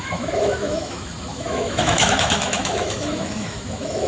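Pigeons cooing in the background: repeated low, rounded calls, with a quick run of rattling clicks about halfway through.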